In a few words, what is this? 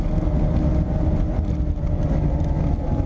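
outboard motor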